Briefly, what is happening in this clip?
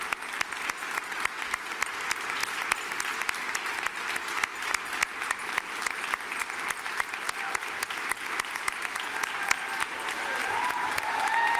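A large crowd applauding steadily, a dense patter of many hands clapping.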